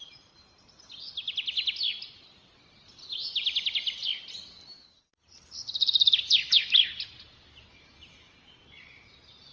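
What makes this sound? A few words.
bird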